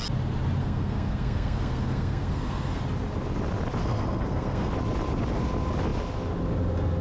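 Motorboat running at speed across open water: wind buffeting the microphone over the boat's low, steady engine drone and the splash of water along the hull.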